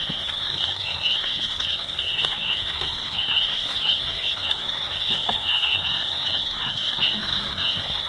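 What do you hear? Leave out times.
A dense, steady night chorus of many small calling creatures: rapid high-pitched chirps overlapping into one unbroken trilling that carries on throughout, with a few faint clicks over it.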